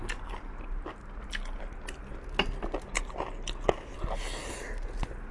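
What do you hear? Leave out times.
A person chewing and biting boiled pork ribs and sinigang close to a clip-on microphone: a continuous run of wet smacks and short mouth clicks, with a few louder mouth sounds spread through.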